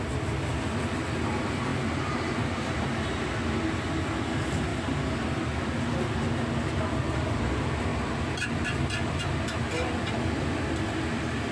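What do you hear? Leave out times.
Steady, loud mechanical drone with several held tones underneath.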